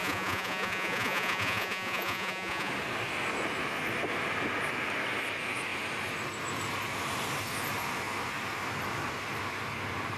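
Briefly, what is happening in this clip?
Steady road traffic noise from cars on a city street.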